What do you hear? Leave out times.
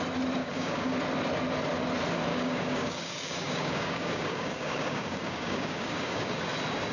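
SS8 electric locomotive and its 25T passenger coaches rolling past at low speed. The wheels on the rails make a steady rumble, with a high thin squeal over it.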